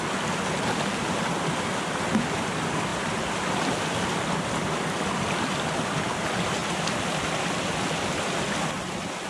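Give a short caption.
Shallow mountain stream rushing steadily over rocks and gravel, growing louder and quieter in a few steps.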